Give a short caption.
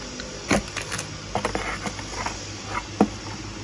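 Unpacking handling noises: a plastic-bagged cable and a metal bracket crinkling, rustling and tapping as they are lifted out of a cardboard box, in scattered short bursts.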